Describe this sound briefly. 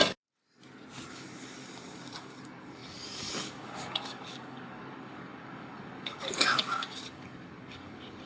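Channel-lock pliers scraping and clicking against a Nissan 350Z's washer fluid level sensor as it is forced out of its tight rubber grommet, over a steady low hum.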